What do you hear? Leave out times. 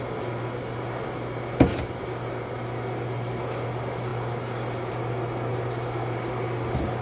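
Steady low machine hum.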